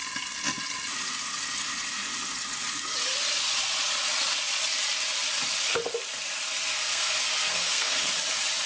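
Chicken pieces frying in hot oil in a wok, a steady sizzle that gets louder about three seconds in, with a single knock about two-thirds of the way through. The sound cuts off abruptly just before the end.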